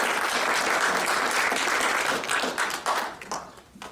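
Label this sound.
applause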